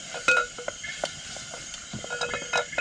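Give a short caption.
Metal utensil clinking against a cooking pot over a campfire.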